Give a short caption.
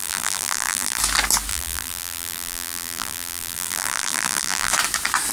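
Plastic mailing bag crinkling and tearing as it is opened and a football pulled out of it.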